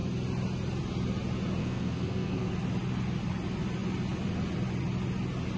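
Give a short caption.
Light aircraft's engine and propeller running steadily in cruise, a constant low drone heard from inside the cabin.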